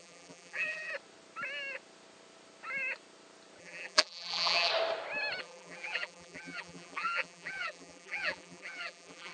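Repeated short squealing calls, each rising and falling in pitch. A few come widely spaced, then they run at about two a second. A single sharp crack sounds about four seconds in.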